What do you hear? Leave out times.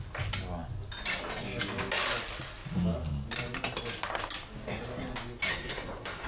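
Backgammon checkers clacking against the board as moves are made: a string of separate sharp clicks, with voices murmuring in the background.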